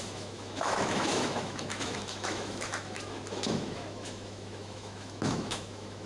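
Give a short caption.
Bowling alley sounds.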